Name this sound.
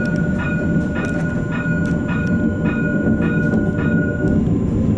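tram bell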